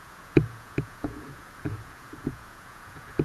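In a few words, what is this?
clicks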